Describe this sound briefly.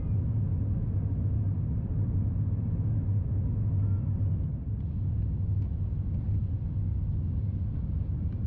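Steady low rumble of engine and airflow noise inside an Airbus A350-1000 airliner cabin during its descent.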